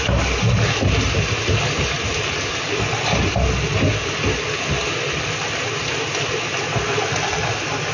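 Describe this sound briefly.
Wooden spoon scooping minced mutton out of a clay handi, with a few knocks of the spoon against the pot.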